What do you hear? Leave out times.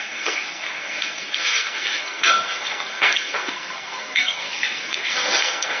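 Kitchen utensils clinking and knocking against dishes and pots, with some stirring and scraping. The clinks come irregularly, a few of them ringing briefly.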